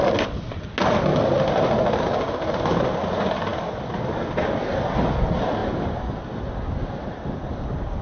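Skateboard wheels rolling on concrete. The rolling drops out for about half a second, then comes a single sharp clack, and the rolling carries on, slowly fading.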